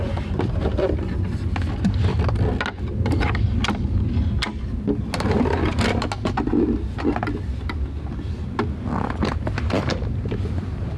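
Wooden slats of a walnut-and-oak roll-up camp table clacking and knocking against each other as it is handled and unrolled flat, in a scatter of short sharp knocks.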